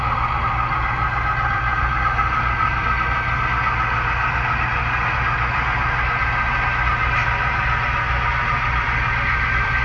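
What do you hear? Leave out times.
HO-scale model diesel locomotives running steadily, a constant engine-like drone with a steady whine.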